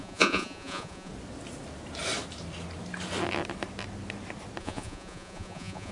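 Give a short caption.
Knife taps and scrapes on a wooden cutting board while trimming a raw moose heart, with the soft handling of wet meat. A handful of short, scattered clicks over a faint low hum.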